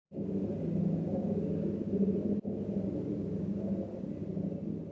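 A sine-wave sound installation playing a dense, steady drone of many low sine tones layered together. It starts suddenly, dips out briefly about two and a half seconds in, and fades out near the end.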